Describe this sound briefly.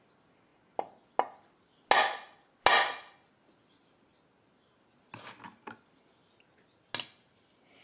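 Light mallet taps on a threaded steel tool rod screwed into the clutch-side end of an MS660-clone crankshaft, knocking the crank over to center it in the joined crankcase halves.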